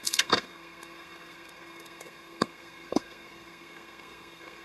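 Small sharp metal clicks from handling the thread tension assembly on a Consew 226 industrial sewing machine as it is taken off: a quick cluster of clicks in the first second, then two single clicks about half a second apart near the middle.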